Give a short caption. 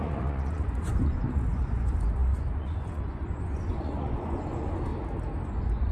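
Wind buffeting the microphone outdoors: a steady, uneven low rumble.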